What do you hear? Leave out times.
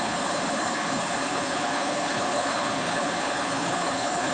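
Tormach PCNC 770 CNC mill's spindle running steadily at 10,000 RPM as a 1/16-inch two-flute end mill cuts the corners of a cutout in an enclosure box, a constant whine with several fixed tones.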